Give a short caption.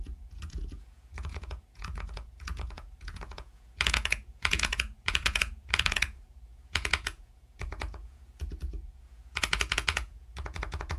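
Typing on a Keychron K4 Pro keyboard fitted with Outemu Lime (Lemon) silent tactile switches. The keystrokes come in uneven runs.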